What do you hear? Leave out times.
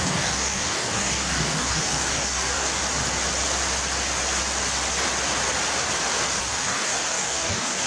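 Steady rain falling.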